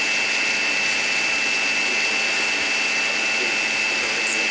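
Sujata mixer grinder running at full speed, its motor and blades grinding coriander for home-made masala powder in the steel grinder jar: a steady high whine over a rushing noise.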